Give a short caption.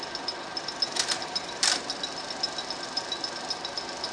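16mm film projector running: a steady mechanical rattle with a fast, even ticking from the film-advance mechanism.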